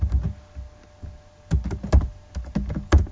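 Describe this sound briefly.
Typing on a computer keyboard: a few scattered keystrokes.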